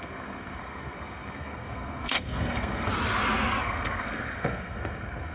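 A lull with faint background noise and one sharp click about two seconds in.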